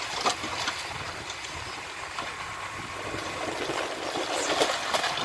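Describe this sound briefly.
Diesel engines of small dump trucks running while they tip loads of dirt and broken stone.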